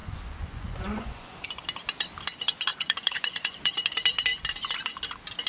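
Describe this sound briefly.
A spoon stirring tea in a cup, clinking quickly against the side.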